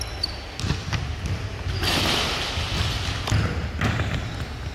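Basketball dribbled on a wooden gym floor: separate sharp bounces, and a brief louder scuffing noise about two seconds in.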